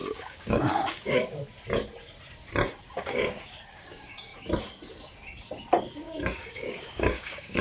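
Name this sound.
pig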